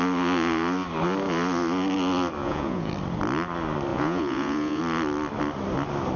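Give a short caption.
Motocross dirt bike engine heard from on board while being ridden hard, revving up and dropping back again and again as the throttle is opened and closed and the gears change.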